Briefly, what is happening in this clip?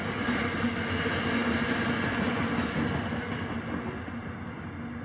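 A freight train of grain hopper wagons rolling past.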